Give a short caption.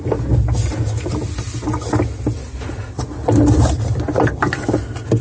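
Plastic washing-machine float and coupler being pushed and turned by hand onto the agitator shaft, giving irregular clicks, knocks and scraping as the parts seat.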